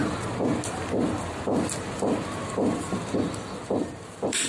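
A metal spoon spreading strawberry jam over whipped cream inside a stainless-steel cake ring, in short strokes about twice a second. Near the end the spoon clinks several times against the metal.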